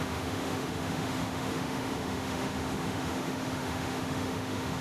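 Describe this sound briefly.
1986 Carrier 58GP075-3 natural-gas forced-air furnace running normally.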